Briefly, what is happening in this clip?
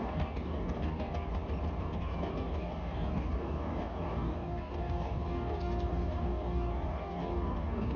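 County tractor's diesel engine running under way, heard from inside the cab.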